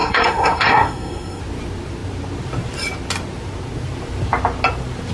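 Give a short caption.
A butter knife and ceramic bowls clinking.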